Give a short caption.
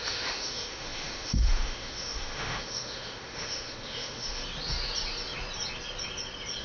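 Golf shot in an indoor simulator.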